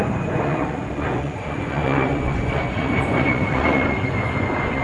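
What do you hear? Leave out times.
Jet airliner flying overhead: a steady engine rumble with a high whine that falls slowly in pitch as the plane passes.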